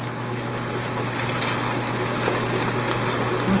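Steady hum and hiss of aquarium fish-room equipment running, with a few faint crinkles of plastic fish bags being handled.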